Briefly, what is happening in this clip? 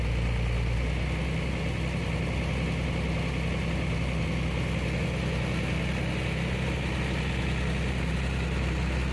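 Heavy vehicle engine idling steadily.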